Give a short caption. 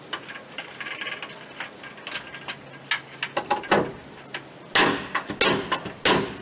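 Loud sharp strikes on wooden roof framing as a board is fastened overhead.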